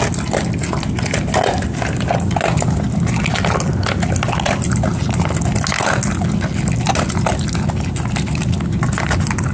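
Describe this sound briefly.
A dog crunching and chewing dry kibble from a stainless steel bowl, with many irregular crunches.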